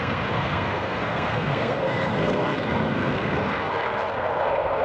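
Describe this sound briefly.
Jet engines of an F/A-18F Super Hornet taxiing: a steady whine over a broad rush.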